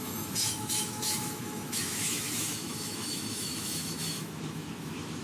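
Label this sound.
freight train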